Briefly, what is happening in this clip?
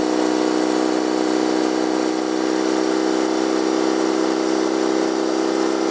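Car engine running steadily while driving, heard from inside the cabin over road noise.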